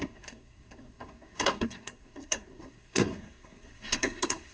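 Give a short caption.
Ratchet wrench with a socket on an extension working a bolt inside a BMW E36 front door.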